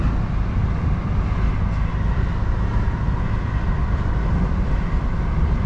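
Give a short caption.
Heavy truck driving along the road: a steady low engine and drivetrain rumble with an even hiss of road noise above it.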